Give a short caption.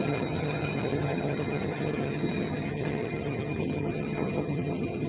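Express passenger train running at speed, heard from an open coach door: a steady rumble of wheels on rail mixed with rushing air.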